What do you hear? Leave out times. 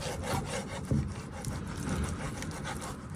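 Knife sawing back and forth through raw chicken thigh on a wooden chopping board, a run of soft scraping strokes.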